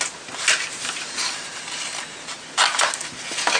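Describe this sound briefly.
Small scissors snipping into paper, cutting and clearing the corners of a gift box's glue tabs: short, sharp snips, some in quick runs of several.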